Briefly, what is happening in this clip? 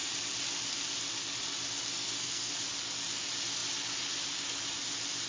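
Scallops searing in a hot pan, a steady sizzle, with a low steady hum underneath.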